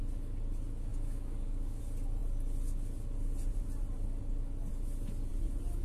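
Mercedes OM936 inline-six diesel of a Citaro C2 G articulated bus running steadily, a constant low engine hum and rumble heard inside the passenger cabin.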